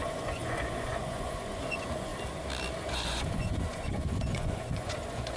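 G-scale (LGB) garden-railway model train running along the track: a steady motor hum with irregular sharp clicks of the wheels over rail joints, and heavier low rumbling from about three and a half seconds in.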